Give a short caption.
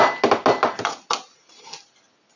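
A plastic measuring scoop digging, scraping and tapping in a canister of powdered slime mix.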